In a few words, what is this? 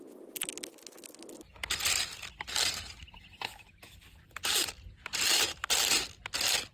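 toy car handling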